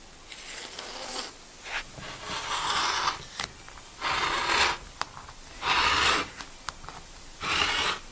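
Hands and a clear acrylic quilting ruler sliding and scraping over quilted fabric on a cutting mat, in about half a dozen strokes each under a second long. Near the end a rotary cutter is run along the ruler, slicing through the fabric.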